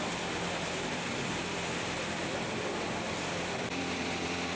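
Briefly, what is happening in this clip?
Steady room noise in a hall.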